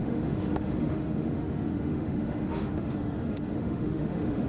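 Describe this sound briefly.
Steady cabin noise of an Airbus A319 on its descent, heard from a window seat beside the wing engine: a constant low hum of the engine over the rush of air.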